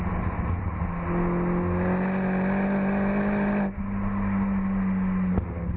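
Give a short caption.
Mini John Cooper Works Roadster's 1.6-litre turbocharged four-cylinder, through an Akrapovic exhaust, pulling hard on track. The revs climb steeply again and again, each run broken by a quick gear change or a brief lift where the pitch drops.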